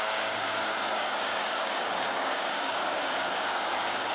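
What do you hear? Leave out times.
The twin Garrett TPE331 turboprop engines of a Dornier Do 228 are running at low power as it taxis and turns to line up for takeoff. The sound is a loud, steady turbine roar with a propeller hum.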